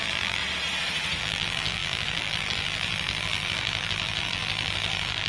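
Band sawmill running steadily without cutting, giving an even low machine drone with a high hiss over it.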